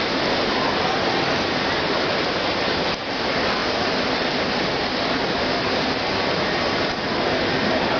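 Steady hubbub of a crowded exhibition hall: many distant voices and footsteps blending into a continuous wash of noise.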